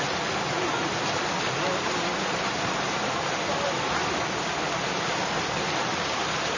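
Rushing, churning white water, a steady even hiss.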